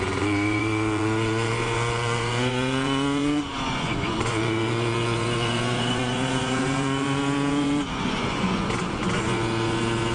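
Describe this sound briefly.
Moped engine ridden hard at speed.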